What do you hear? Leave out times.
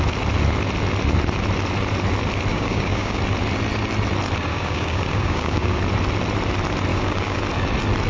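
Multirotor drone's electric motors and propellers whining steadily, heard from the drone's own onboard camera, the pitch wavering slightly as it manoeuvres.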